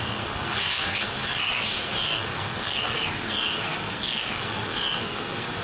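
A bird in the background repeating one short falling chirp, roughly once every three-quarters of a second, over quiet outdoor ambience. A brief rustle about half a second in is the loudest moment.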